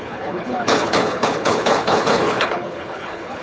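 Yawei HPE servo turret punch press hitting in a rapid run of about ten punching strokes, roughly five a second, that starts about a second in and stops after about a second and a half. The machine runs on steadily underneath, and the sound cuts off abruptly just before the end.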